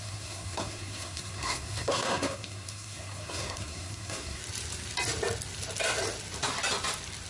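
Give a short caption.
Small dried anchovies frying in hot oil in a metal wok, sizzling steadily, while a metal spatula stirs and tosses them, scraping and clicking against the pan at irregular moments.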